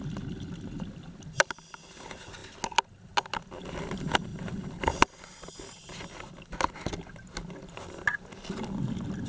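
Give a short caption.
Scuba regulator breathing heard through an underwater camera housing.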